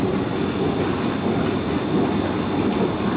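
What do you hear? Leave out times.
R160B New York City subway train approaching slowly through the tunnel into the station, a steady rumble with a thin, steady high whine over it and faint light clicks.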